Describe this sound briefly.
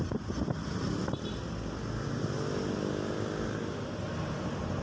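Engine of a small motor vehicle running steadily while riding slowly along a street, with road noise.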